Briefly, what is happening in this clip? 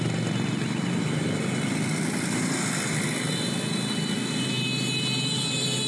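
Many small motorcycles and underbone scooters riding past in a convoy, their engines running together in a steady, loud mix.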